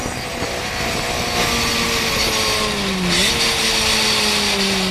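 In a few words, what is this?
race car engine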